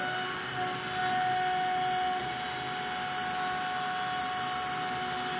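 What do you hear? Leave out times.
CNC router spindle running at high speed, its bit carving a relief into a softwood board.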